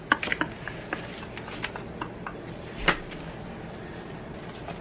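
A woman laughing hard: quick breathy bursts of laughter that fade out over the first second or two, with one sharp burst about three seconds in.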